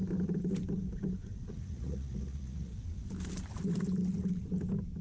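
Muffled low rumble of a fishing kayak on the water, with light clicks and rattles about a second in and again a little past three seconds.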